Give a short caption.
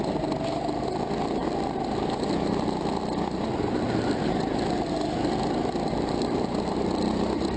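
Go-kart engine running hard under the driver, its pitch rising and falling again and again as the kart speeds up and slows through the turns.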